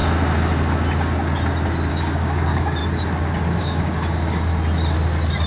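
LiuGong crawler bulldozer running steadily under load: a low diesel drone with the clatter of its steel tracks and rock and soil grinding under the blade.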